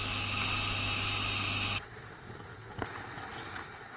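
Motorcycle on the move, heard from a camera mounted on the bike: a steady engine hum with strong wind noise. About halfway through it cuts off suddenly to a much quieter stretch of riding sound, with one faint click.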